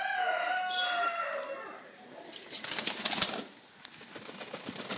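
A rooster crows once, a wavering call of about two seconds that falls at its end. About two and a half seconds in comes a loud burst of pigeons' wings flapping.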